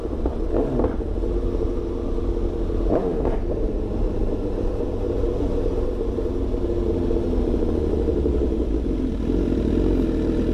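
BMW S1000XR's inline-four engine running steadily at low town-riding speed, heard from the rider's seat, over a low rumble.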